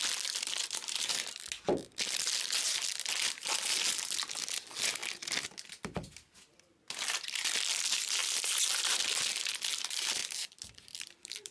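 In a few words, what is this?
foil wrapper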